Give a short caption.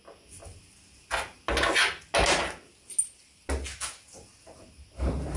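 Knocks and clunks of a cannon's rusty iron fittings, wooden carriage and barrel being handled during disassembly.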